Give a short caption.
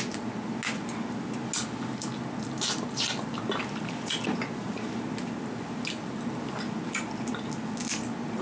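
Close-miked eating of snow crab legs: shells cracking and being picked apart by hand, with wet chewing and mouth sounds.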